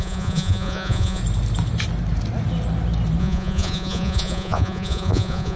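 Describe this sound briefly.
Open-air ambience of a street cricket game: a steady low rumble on the microphone, a few sharp knocks.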